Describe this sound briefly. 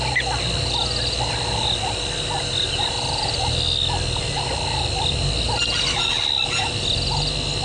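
Evening chorus of insects and frogs.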